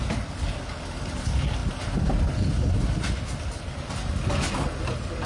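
A farm tractor's diesel engine runs under load as its rear forestry winch drags an old van through the brush, with a deep, uneven rumble. There is a sharp knock at the start and another near the end.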